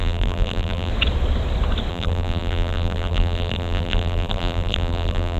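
Wild boar chewing and crunching bait, heard as scattered short, sharp clicks and crackles over a steady low rumble.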